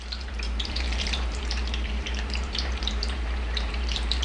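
Frozen, par-fried potato chips deep-frying in hot oil in a pan: a steady sizzle thick with fine crackling pops, fading in at the start, over a low steady hum.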